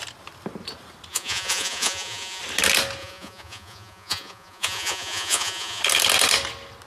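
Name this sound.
impact wrench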